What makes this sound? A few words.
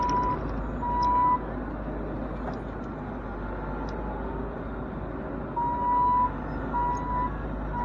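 excavator alarm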